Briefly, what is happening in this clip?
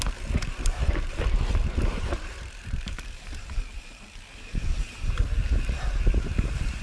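Mountain bike riding fast down a dirt singletrack: tyres on dirt and the bike rattling over bumps with many sharp clicks and knocks, with wind buffeting the camera microphone.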